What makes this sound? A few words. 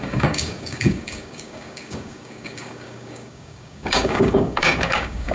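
door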